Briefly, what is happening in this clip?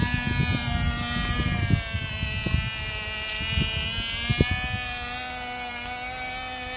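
Cox .049 Tee Dee two-stroke glow engine buzzing at full throttle on a model airplane in flight.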